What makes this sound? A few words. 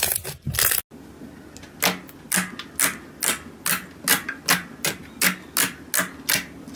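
slime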